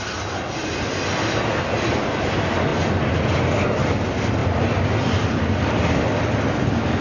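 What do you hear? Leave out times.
Double-stack container train's well cars rolling steadily past, with loud wheel rumble and clicking over the rail joints.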